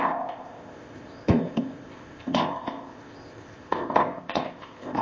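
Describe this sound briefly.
Irregular metal clinks and scrapes as the float-chamber cover of an old Frigidaire Multicold evaporator is pried and pulled free with a screwdriver, over a steady low hum.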